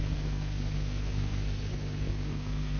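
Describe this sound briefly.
Steady electrical hum with hiss in the background of an old recording, with no other sound.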